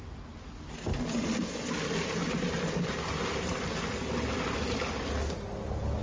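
Hot fish stock poured from a pot through a plastic colander into a stainless steel sink: a knock about a second in, then a steady splashing rush of liquid that thins out near the end.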